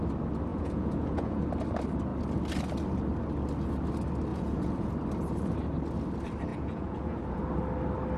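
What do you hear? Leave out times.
Steady cabin noise of an Airbus A320-214 in flight, the rush of air and its CFM56 engines heard from inside the passenger cabin.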